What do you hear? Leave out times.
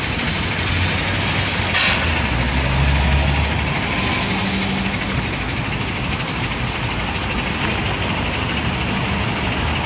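Steady city street noise with vehicle engines running.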